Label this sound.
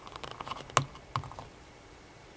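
3D pen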